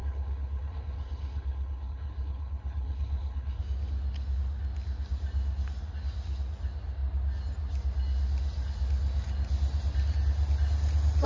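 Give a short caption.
Approaching Norfolk Southern diesel freight locomotive: a low, steady engine rumble that slowly grows louder as it nears.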